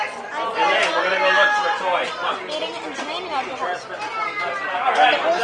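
Several people talking at once: indistinct overlapping chatter, with no single voice clear.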